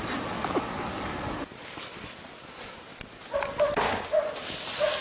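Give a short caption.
Horns clashing as two horned animals butt heads: several sharp cracks.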